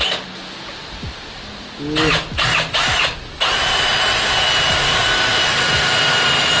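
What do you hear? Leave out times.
Power drill blipped a few times.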